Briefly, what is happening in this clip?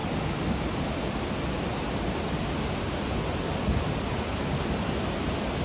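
The Beas river in flood, a muddy torrent running over boulders: a loud, steady rush of water.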